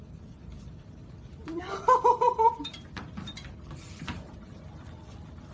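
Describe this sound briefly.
Treadmill running with a low steady hum and scattered light clicks.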